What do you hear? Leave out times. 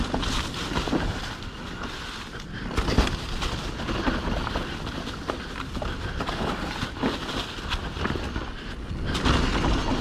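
A mountain bike riding down a rough trail: a steady rumble of tyres over dirt and rocks, broken by frequent knocks and rattles from the bike.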